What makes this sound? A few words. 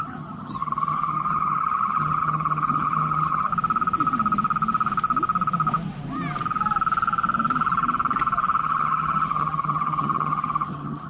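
frog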